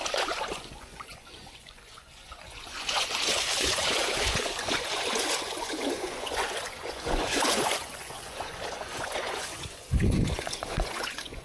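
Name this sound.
water splashing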